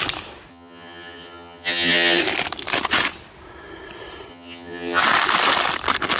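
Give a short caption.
Plastic food pouches crinkling and rustling as they are handled, in several spells, with a few sharp knocks as things are set down.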